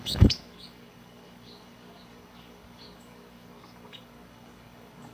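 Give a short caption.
Small songbirds at a backyard feeding table giving short, scattered high chirps.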